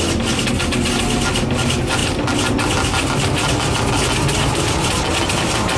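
A small machine running steadily, with rapid irregular ticking over a low hum.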